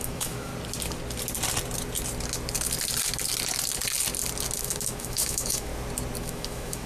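Foil-lined trading-card pack wrapper being torn open and crinkled by hand, crackling irregularly, busiest about halfway through.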